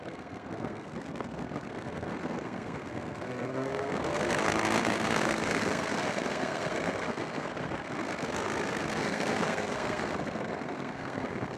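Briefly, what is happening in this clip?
Onboard sound of a motorcycle ride: steady wind and road noise with the bike's engine running underneath.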